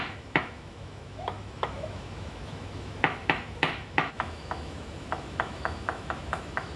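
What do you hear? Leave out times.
Brick trowel handle tapping ceramic tiles down into wet mortar.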